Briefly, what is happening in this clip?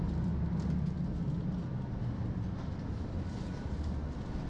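Onboard running noise of a KiHa 185-series diesel railcar: a steady low engine drone with rail noise underneath, and a couple of sharp clicks.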